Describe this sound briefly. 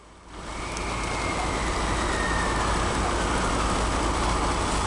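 E351-series electric limited express starting to pull out of the station.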